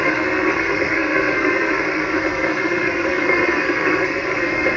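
Steady band-noise hiss from an Icom HF transceiver's speaker, tuned to 3.853 MHz on the 80-metre band: the open frequency between stations' transmissions.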